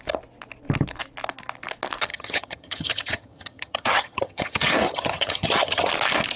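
A 2016 Panini Elite Extra Edition baseball card pack's foil wrapper being torn open and crinkled in the hands: a dense, irregular crackling and rustling that grows louder past the middle and stops about a second before the end.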